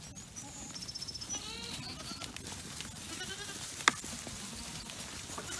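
A herd of hungry goats bleating faintly at feeding time, several short calls in the first half. A single sharp click about four seconds in.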